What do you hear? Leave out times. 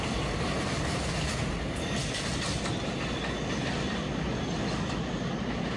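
New York City Subway R211T open-gangway train pulling out and running past on elevated track.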